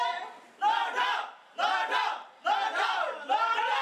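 A group of voices shouting together in unison, four short falling cries about a second apart: a chorus of ceremonial shouts.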